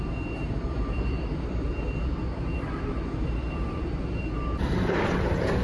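Steady low rumble of warehouse machinery with faint, evenly spaced beeping. About four and a half seconds in it gives way to louder noise of a forklift working close by, swelling twice.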